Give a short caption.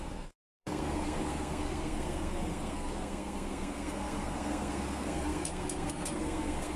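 Mitsubishi-engined coach running along the road, heard from inside the passenger cabin: a steady engine hum over road noise.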